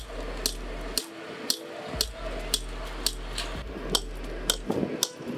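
Hammer blows at an even rate of about two a second, each a sharp knock. A low steady hum runs underneath and cuts out twice.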